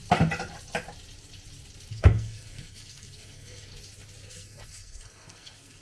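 A few knocks of dishes and a bowl being handled on the kitchen counter, the loudest with a dull thud about two seconds in, over the faint steady sizzle of minced-beef patties frying in a cast-iron pan.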